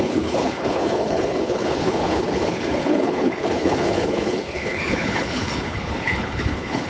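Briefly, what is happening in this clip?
Diesel-hauled passenger train passing close by.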